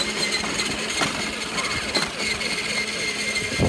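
Electric motor of a children's ride-on toy motorcycle running as it drives, a steady high whine. Near the end a louder low rumbling noise comes in over it.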